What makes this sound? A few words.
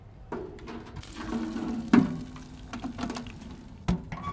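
frying pan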